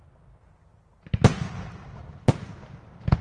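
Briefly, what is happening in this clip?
Aerial firework shells bursting.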